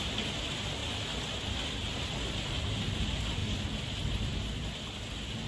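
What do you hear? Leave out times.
Heavy rain falling steadily, an even hiss with a deep low rumble underneath.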